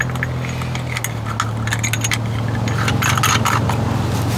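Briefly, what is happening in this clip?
Small clicks and light rattling as the plastic parts and screws of a camera wall mount are handled, in scattered bunches, over a steady low hum.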